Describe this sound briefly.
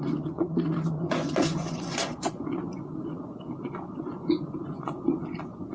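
A person quietly chewing crunchy chicken nuggets: scattered soft crunches and mouth clicks.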